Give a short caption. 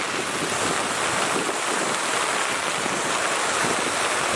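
Heavy rain pouring down, a steady rushing hiss.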